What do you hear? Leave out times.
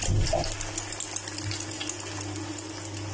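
Eggplant omelette mixture going into hot oil in a frying pan.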